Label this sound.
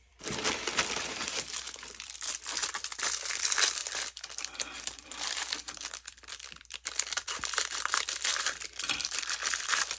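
plastic bag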